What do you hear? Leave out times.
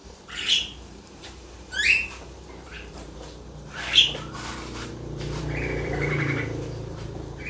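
A bird chirping.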